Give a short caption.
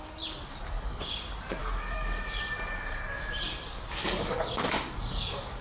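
Small birds chirping throughout.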